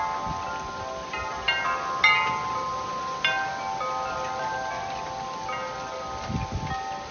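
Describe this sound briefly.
Metal tube wind chimes swinging in gusty storm wind.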